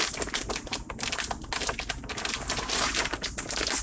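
Plastic bag of shredded cheese crinkling as it is handled, with irregular rustling throughout and one sharp click about three and a half seconds in.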